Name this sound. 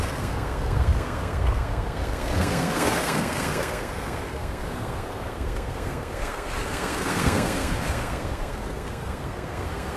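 ocean waves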